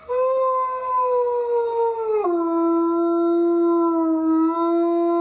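A large white wolf-like dog howling: one long, loud howl that starts just after the beginning and sinks slightly, then drops abruptly to a lower pitch about two seconds in and holds there.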